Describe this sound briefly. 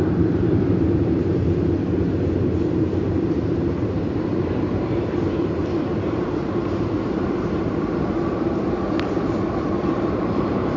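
Madrid Metro train's electric traction motors whining as the train slows: a falling whine that levels off into steady tones.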